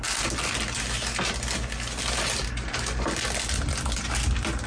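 Thin plastic bags and packaging crinkling and rustling as they are handled, in short irregular bouts.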